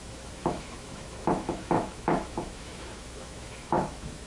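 About eight light knocks and taps at irregular intervals, from hands working at the counter and dish, over a steady low hum.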